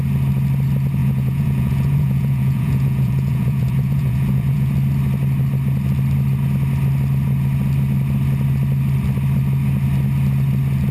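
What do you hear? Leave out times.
Helicopter's engine and rotor running steadily in flight, heard from inside the cabin as a loud, unbroken low drone.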